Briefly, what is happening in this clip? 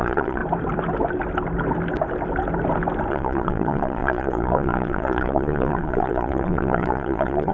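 Water churning and sloshing in a Samsung top-loading washing machine's drum during the wash, heard muffled from under the water.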